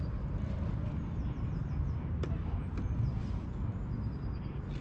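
Outdoor lakeside ambience: a steady low rumble, with a small songbird singing short repeated chirps twice, and a couple of faint clicks near the middle as the angler handles his tackle.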